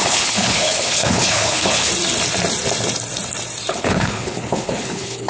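Eggs and chopped sausage frying with a sizzle in a pot while a spoon stirs them, scraping and knocking against the pot. The sizzle slowly gets quieter.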